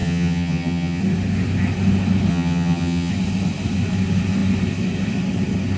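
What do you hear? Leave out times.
Kubota DC-70 rice combine harvester's diesel engine running at a steady working speed as the machine harvests, heard as an unbroken low hum.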